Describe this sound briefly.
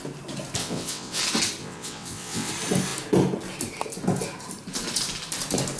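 A raccoon and a cat squabbling over a hanging fabric chair: short whimpering cries and growls, mixed with fabric rustling and scrabbling.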